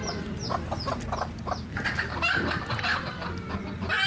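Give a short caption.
Hens clucking, a run of short calls.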